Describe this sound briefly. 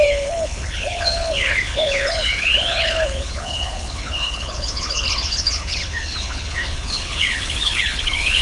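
Outdoor birdsong ambience: many birds chirping and calling throughout, over a steady low rumble of background noise.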